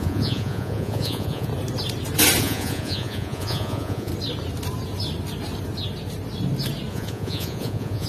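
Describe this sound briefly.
Small birds chirping again and again.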